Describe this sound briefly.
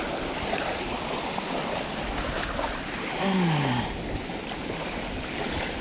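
Wind buffeting the microphone over small waves washing on a beach.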